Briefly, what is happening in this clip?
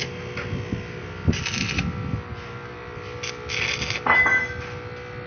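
Stick-welding arc from a small inverter welder tack-welding a steel insulator bracket onto a pipe.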